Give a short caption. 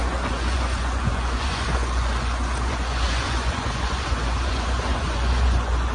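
Steady low drone of a fishing boat's engine under the rush of water and wind buffeting the microphone.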